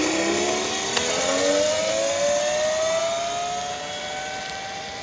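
Castle Creations 800KV brushless motor on an electric go-kart whining under hard acceleration, the whine sweeping up in pitch and then levelling off. It grows fainter as the kart pulls away down the road.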